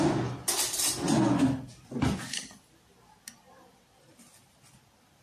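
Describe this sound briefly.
Glass salt jar and teaspoon being handled.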